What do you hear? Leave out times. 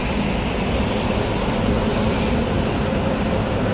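City street traffic: a steady low rumble of road vehicles and engines.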